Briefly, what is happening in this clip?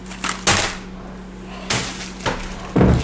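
Foil snack-chip bags being handled and torn open: several sharp crinkling, tearing bursts, about four, one with a dull thump, over a faint steady hum.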